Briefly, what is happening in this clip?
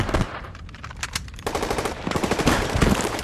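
Bursts of rapid automatic rifle fire in a firefight.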